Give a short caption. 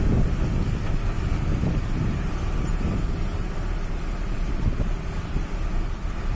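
Wind buffeting the microphone: a loud, uneven rumble with no clear tones.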